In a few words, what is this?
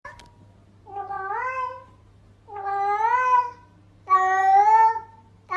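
cat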